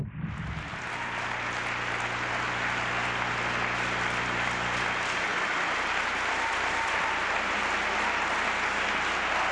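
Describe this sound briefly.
Audience applauding steadily.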